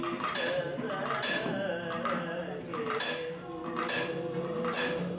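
Kathakali accompaniment: sharp metallic clangs of bell-metal percussion, struck about once a second, each ringing briefly, over a held, slightly wavering pitched note.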